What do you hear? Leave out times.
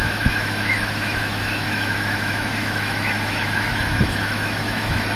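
A large massed flock of geese and ducks calling together, a continuous chorus of overlapping honks. A few brief low bumps sound over it.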